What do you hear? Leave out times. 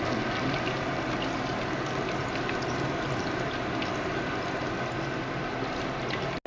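Pieces of mackerel deep-frying in hot oil in a stainless steel pot: a steady sizzle with scattered small crackles and pops.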